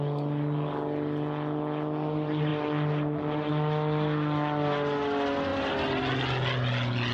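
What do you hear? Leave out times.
Single-engine aerobatic propeller plane (an MXS-RH) droning in flight.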